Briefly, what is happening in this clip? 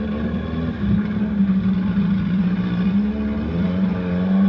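Dune buggy engine running hard under way, heard from on board, its note rising and falling again and again as the throttle is worked over the trail.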